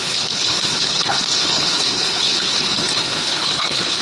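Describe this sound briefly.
Heavy rain and hail falling on wet ground.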